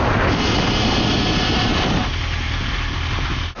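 Yamaha Fazer 800 motorcycle ridden at speed: steady wind rush buffeting the onboard camera's microphone, with a deep rumble of engine and road noise underneath. The higher part of the rush eases about two seconds in, and it cuts off just before the end.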